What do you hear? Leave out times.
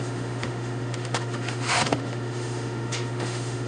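Hot Wheels blister-pack cards being handled in a cardboard case.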